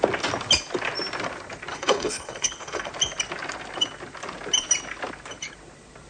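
Mobile archive shelving being rolled along its tracks: a rattling run of mechanical clicks, knocks and short metallic clinks that stops about five and a half seconds in.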